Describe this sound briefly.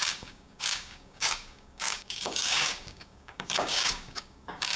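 Knife cutting food on a cutting board.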